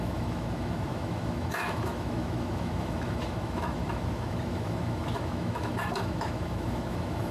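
Kitchen utensils and cookware clattering: one sharp knock about one and a half seconds in, a few light clicks, then a quick run of clinks near the end, over a steady low hum.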